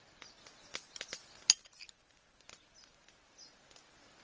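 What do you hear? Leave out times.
Metal spoon clinking and scraping against a ceramic plate and bowl while cutting and scooping soft jelly, in scattered sharp clicks with a couple of brief scrapes.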